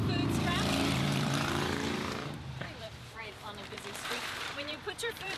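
A loud, low, steady motor hum that fades out about two and a half seconds in.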